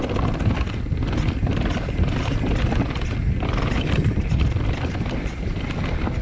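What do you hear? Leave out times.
YT Capra mountain bike riding downhill, with wind buffeting the microphone and tyres rolling on pavement.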